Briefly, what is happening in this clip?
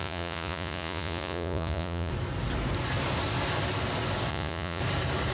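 Engine and road noise heard from inside a moving truck's cab.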